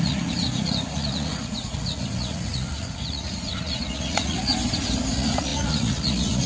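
A steady low engine hum with rapid high-pitched chirping repeating over it, and a few light clicks as a screwdriver works at the wiring of a dismantled flat iron.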